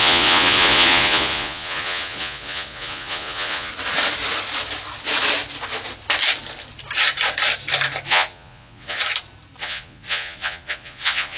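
Clear plastic wrapping crinkling and rustling as it is pulled off a weather-station temperature-and-humidity sensor, then scattered light clicks and rustles as parts are handled.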